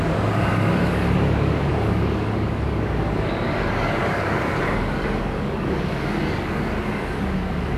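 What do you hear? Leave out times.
Steady low rumble of background road traffic.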